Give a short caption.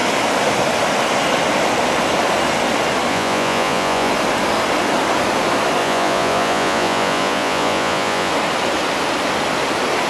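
River water rushing steadily over a low weir and stony riffles, a constant even roar.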